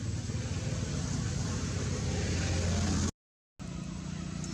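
Steady loud rumble and hiss with no clear source, broken by about half a second of total silence at an edit about three seconds in. After the gap the rumble carries on, with a faint high thin tone near the end.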